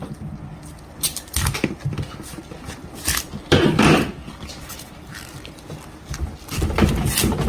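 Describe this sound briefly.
Scissors cutting into the stretched latex of a large balloon packed with Orbeez water beads: a few sharp snaps.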